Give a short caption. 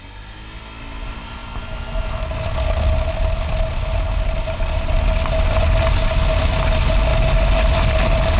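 Honda ADV 150 scooter's single-cylinder engine and CVT drive, fitted with an RS8 set and 15 g rollers, pulling the scooter up to speed.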